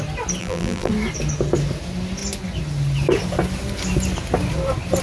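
Scattered light clicks and knocks, one sharper knock a little past the middle, over faint voices in the background.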